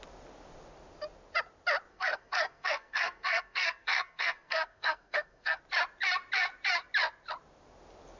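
A run of about twenty turkey yelps, sharp notes each falling in pitch, at about three a second for some six seconds. The run starts about a second in and stops abruptly.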